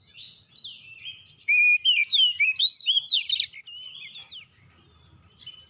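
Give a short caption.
Oriental magpie-robin (kacer) singing.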